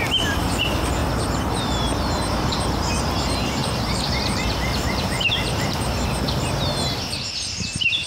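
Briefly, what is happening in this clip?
Forest ambience: small birds chirping in short, scattered calls over a steady background hiss.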